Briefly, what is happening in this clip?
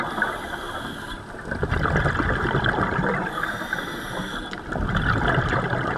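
Scuba diver breathing through a regulator, heard through an underwater camera housing.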